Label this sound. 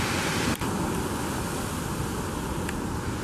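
ocean surf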